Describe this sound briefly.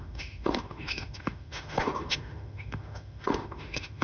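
Tennis rally on a hard court.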